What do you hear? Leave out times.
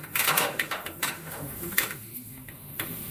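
Metal clinking and knocking as a 13 mm socket on a long extension is worked up past steel lines and chassis parts toward the starter's top bolt hole.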